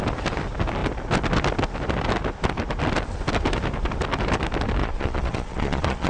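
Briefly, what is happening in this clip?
Wind rushing and buffeting over the microphone of a camera held at a moving car's window, steady throughout, with road noise from the car underneath.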